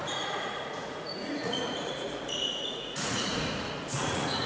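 Volleyball game sounds in an echoing sports hall: players' and spectators' voices, short high squeaks of shoes on the court floor, and ball hits. There are two sharper noisy bursts, about three and four seconds in.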